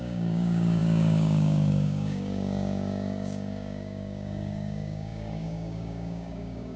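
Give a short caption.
A Ford hatchback's engine pulling through a hairpin bend. After a sudden cut, motorcycles pass one after another, their engine pitch falling and rising as they slow into the curves and accelerate out.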